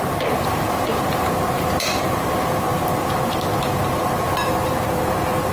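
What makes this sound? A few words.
kitchen utensils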